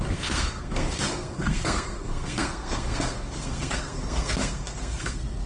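Soft, regular footsteps, about two a second, over a faint low room hum.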